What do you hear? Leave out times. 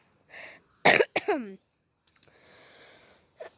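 A person coughing close to the microphone: two soft throat-clearing sounds.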